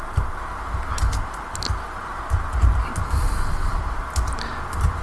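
A few scattered keystrokes on a computer keyboard, light separate clicks a second or so apart over a low background rumble.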